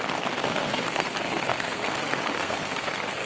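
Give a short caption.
Heavy tropical downpour: a steady hiss of rain on the ground, leaves and clay-tile roofs, with water splashing down off the eaves.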